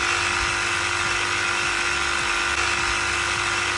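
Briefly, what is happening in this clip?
Graco TrueCoat 360 handheld airless paint sprayer's electric pump running with a steady hum in prime mode, pumping water through the pump and gun to flush out paint.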